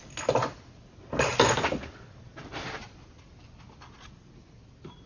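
Excess thread sealant being wiped by hand off a freshly installed threaded plug in an engine's cylinder head: three short rubbing sounds, the middle one longest and loudest.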